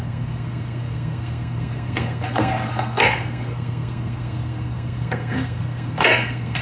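A large kitchen knife working through a tough spaghetti squash on a wooden cutting board: a few short, separate crunches and knocks, the loudest about five and a half seconds in, as the squash splits in two. A steady low hum runs underneath.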